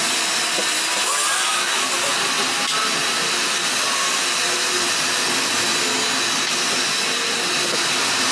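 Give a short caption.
Steady rushing hiss of highway traffic, broken by a few sharp clicks.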